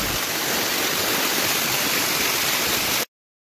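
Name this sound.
noise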